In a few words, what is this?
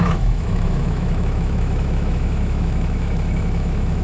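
bus engine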